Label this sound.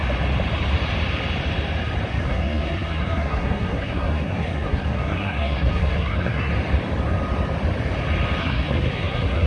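reversing alarm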